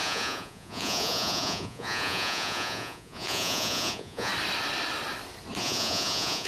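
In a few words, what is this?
breathing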